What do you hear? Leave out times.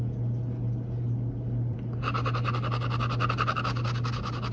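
Leather sheath edge being burnished by rubbing a hand slicker rapidly back and forth along it.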